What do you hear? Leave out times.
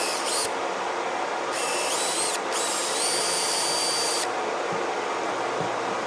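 Cordless drill with a bit, run in five short bursts to drill a broken plastic piece out of a windshield washer nozzle. Each burst spins up into a high whine.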